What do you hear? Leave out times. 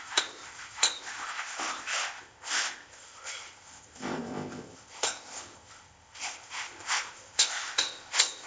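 Masons' hand-tool work on a wall.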